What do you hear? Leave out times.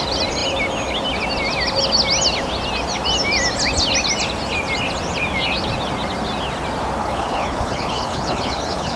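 Several songbirds singing throughout, with many quick overlapping chirps and trills, over a steady background hiss.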